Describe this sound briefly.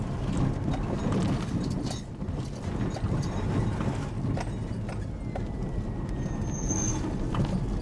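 Hummer 4x4 driving a rutted dirt trail, heard from inside the cab: a steady low rumble of engine and tyres, with frequent knocks and rattles as it bounces over the ruts.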